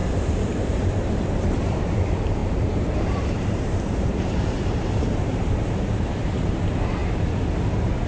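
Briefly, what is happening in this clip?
Steady wind noise on the microphone outdoors, a constant low rush with nothing standing out.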